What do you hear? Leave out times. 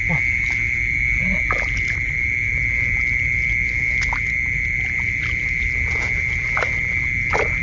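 Steady, high-pitched chirring of night insects in a rice field, with occasional splashes and squelches of hands working in shallow muddy water.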